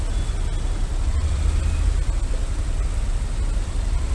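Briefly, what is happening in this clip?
Motorcycle riding slowly between queued cars and taxis, its engine and the surrounding traffic under a steady hiss and a heavy low rumble on the bike-mounted microphone.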